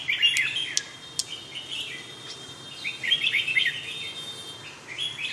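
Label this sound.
bulbul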